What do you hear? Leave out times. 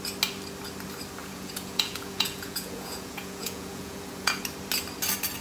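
A spoon clinking and tapping against a small bowl at irregular moments while dry spice powders are mixed, over a steady low hum.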